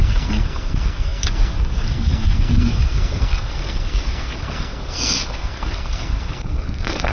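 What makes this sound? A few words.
wind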